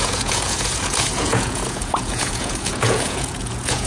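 Plastic bubble wrap crinkling and rustling as it is peeled and pulled off a boxed tripod by hand, with a few sharp clicks, about 1, 2 and 4 seconds in.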